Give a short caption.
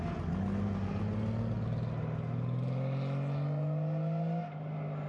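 Mercedes OM606 straight-six turbo diesel in a mini-puller, idling steadily with an even pulse.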